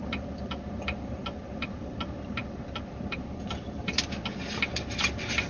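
Car turn-signal indicator ticking steadily at about three clicks a second. Scattered clicks and rustles come in over it in the second half.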